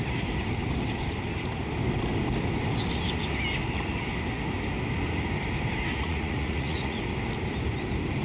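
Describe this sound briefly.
Outdoor wildlife ambience: many short, scattered bird chirps over a steady high-pitched hum and a low, even background noise.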